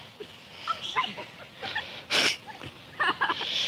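A person's short, loud, breathy huff about halfway through, with faint snatches of voices around it.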